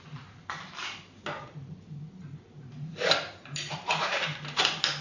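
A long metal rod working a twisted paper towel down inside a steel SR Suntour T890 suspension fork tube, making scraping and rubbing with light metallic clinks in several separate strokes, busiest from about three seconds in. The tube is being wiped clean of degreaser and loose rust scale.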